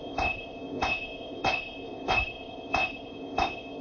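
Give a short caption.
Hand hammer striking a hot 3/8-inch round steel bar on an anvil, drawing out a square taper.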